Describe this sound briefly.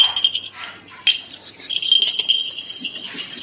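An otter and a monkey scuffling at play on a concrete floor: soft scrabbling with a few sharp clicks and clinks.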